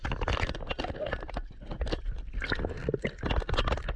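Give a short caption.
Water sloshing and splashing around a camera at the surface as a snorkelling diver moves in the water, heard as a dense run of irregular crackles and knocks.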